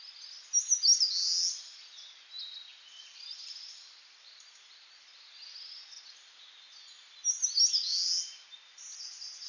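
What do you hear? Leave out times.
Birds singing.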